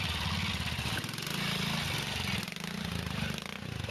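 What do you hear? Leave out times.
Pre-65 trials motorcycle engine running at low revs, rising and falling as the throttle is worked over the rocks of a stream bed.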